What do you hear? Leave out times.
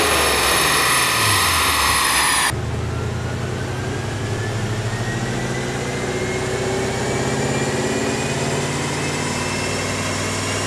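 Corvette V8 swapped into a G2X roadster running on a chassis dynamometer, its exhaust note and the dyno roller noise rising and falling as the engine is revved.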